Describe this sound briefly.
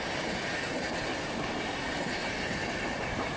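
Electric-hauled Intercity train running into the station.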